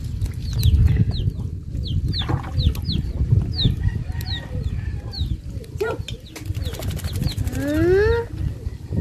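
Birds chirping outdoors in quick, repeated high falling notes, with one longer rising call near the end. Underneath is a low rumble with a few sharp splashes and knocks from water and handling as the dog is scrubbed.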